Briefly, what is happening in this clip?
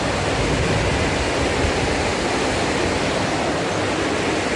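Steady rushing noise of a waterfall's falling water.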